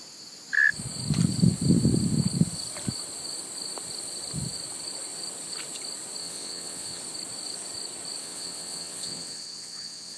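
Crickets and other insects trilling in a steady, high-pitched drone, with a brief muffled rustle about half a second in. Near the end a single cricket chirping in an even pulse stands out.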